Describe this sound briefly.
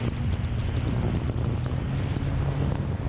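Carbon-Z Cessna 150 electric RC model airplane in flight: the motor and propeller hold a steady drone, shifting slightly in pitch now and then, under heavy wind noise.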